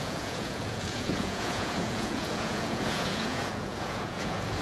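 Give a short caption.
Large cardboard boxes being pushed and slid across stone paving, a continuous scraping hiss that swells and fades as the boxes are shoved along.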